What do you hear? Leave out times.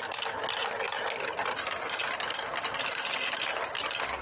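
Plastic balls rolling and clattering down the plastic chutes and funnels of a building-block marble run, several at once, making a dense rattle of clicks.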